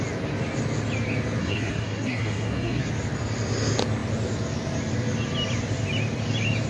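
Short, scattered bird chirps in two loose runs over steady outdoor background noise and a low hum, with a single sharp click about four seconds in.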